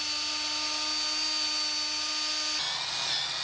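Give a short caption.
A cordless drill spins a nylon scrub brush against a Honda B18B1 engine block to clean it. The motor whines steadily over the scrubbing of the brush, and its pitch and tone shift abruptly several times.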